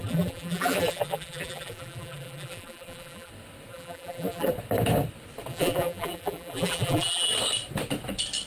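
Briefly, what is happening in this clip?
Workshop handling sounds from clamping a glued plywood panel: scattered knocks and metallic clinks.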